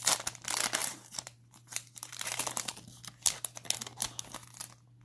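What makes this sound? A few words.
cellophane wrapper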